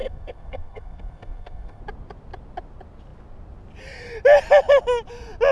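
A man laughing breathlessly in short, rhythmic 'ha' bursts, about four a second, trailing off around two and a half seconds in, then breaking into louder laughter about a second later.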